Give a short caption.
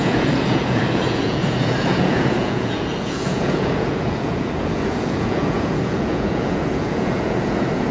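R142 subway train leaving the station: the traction motors hum as it pulls out and the wheels clatter over rail joints.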